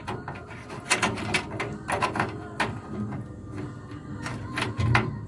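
Scattered light metallic clicks and scrapes as the chrome bezel nut is threaded onto the headlight switch shaft through the dash panel, the switch body shifting against the panel. A duller knock comes about five seconds in.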